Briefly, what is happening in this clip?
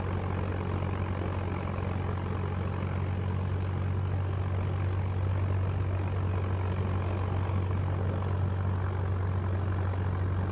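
Piper Warrior's four-cylinder Lycoming O-320 engine and propeller, heard from inside the cockpit.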